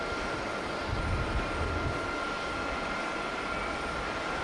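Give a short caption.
Jet engines of a Boeing 787 at take-off thrust, a steady roar as the airliner lifts off and climbs away.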